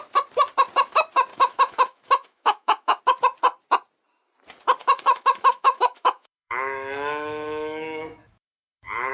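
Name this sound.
chicken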